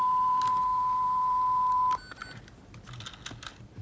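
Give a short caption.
A steady 1 kHz test tone played back from a cassette in a Sony Walkman WM-FX483, used to check the tape speed on the flipped side.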